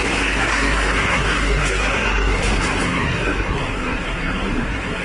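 Outdoor street noise: a steady low rumble like passing traffic, with a few faint clicks.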